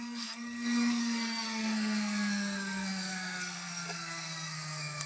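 Bench grinder's electric motor coasting down after switch-off: a steady hum that slowly sinks in pitch as the wheel spins down. A few sharp taps of a mallet on steel tubing come near the end.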